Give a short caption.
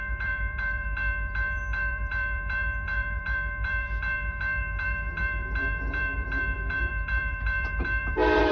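A steady low rumble.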